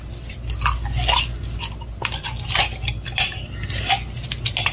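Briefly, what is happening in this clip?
Slime with mini balls mixed into it being squished and mixed, giving irregular crackling, popping clicks and squelches, over a low steady hum.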